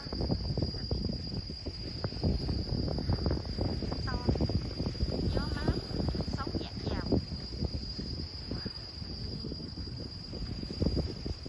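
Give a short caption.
Gusty wind buffeting the microphone, over a steady high-pitched insect drone.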